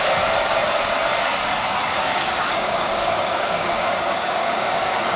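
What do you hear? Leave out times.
Hand-held hair dryer blowing steadily.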